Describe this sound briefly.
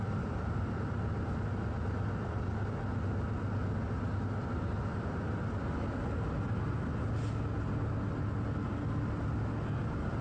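Car ferry's engines and machinery droning steadily, a heavy low hum with a few steady tones over it, heard from the car deck.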